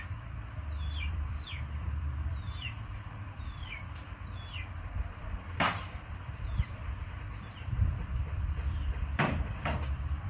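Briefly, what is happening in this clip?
A small bird chirping a quick series of short falling notes, often in pairs, over a low steady rumble.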